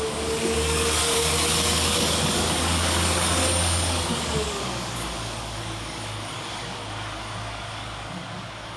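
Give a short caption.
Two coupled Class 195 diesel multiple units pulling away under power, their MTU diesel engines giving a deep rumble with a whine that climbs slightly.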